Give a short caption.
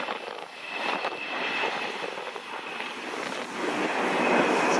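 Jet airliner engines running, a high whine of steady tones over a rushing noise that swells and fades several times, with wind gusting across the microphone.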